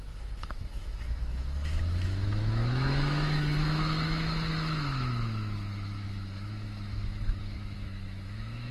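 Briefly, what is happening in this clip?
Toyota Land Cruiser 80-series 4x4's engine pulling at low revs as it crawls up a loose sandy trail.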